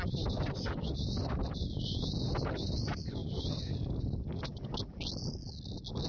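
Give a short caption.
Wind buffeting a phone's microphone: a loud, uneven rumble, with a few light handling knocks from the phone.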